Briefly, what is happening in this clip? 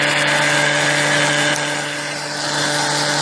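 Small electric mixer motor spinning a washing-machine pump used as a generator, running with a steady whine.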